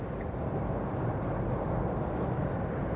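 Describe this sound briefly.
Road and wind noise inside the cabin of a Dacia Spring electric car at high speed, a steady rush that grows slightly louder; at this speed it is annoying.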